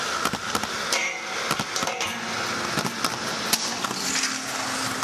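Inline skate wheels rolling on concrete: a steady gritty hiss broken by frequent small clicks and knocks.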